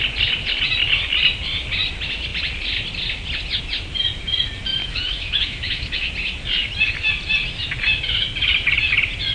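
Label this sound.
songbird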